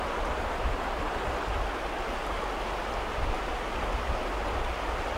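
River water rushing steadily, with a low rumble underneath.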